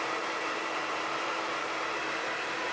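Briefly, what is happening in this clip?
Hand-held hair dryer blowing on damp hair, a steady rush of air with a constant motor hum.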